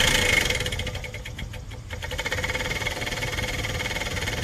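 Truck heater blower motor running out of its housing, its squirrel-cage fan wheel spinning freely: a steady whine with a fluttering hum, a little bit noisy. The level dips about a second in and picks back up about two seconds in. The old motor is noisy but still works.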